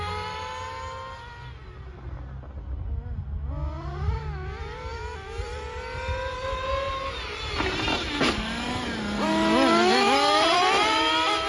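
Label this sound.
nitro RC car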